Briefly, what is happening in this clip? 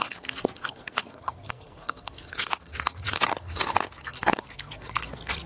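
A corgi eating raw meat from a plate.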